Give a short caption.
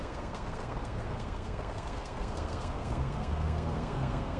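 Steady rain falling, an even continuous hiss.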